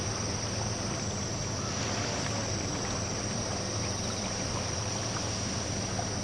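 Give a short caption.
Steady, high-pitched insect chorus, a continuous shrill trill that keeps on without a break, over a low steady hum.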